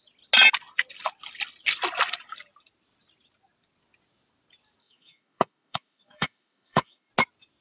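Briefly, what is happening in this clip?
Knife chopping fish on a cutting board.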